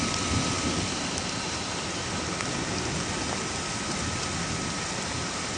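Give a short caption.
Heavy rain pouring steadily in a thunderstorm, with a low rumble of thunder underneath and the odd drop ticking close by.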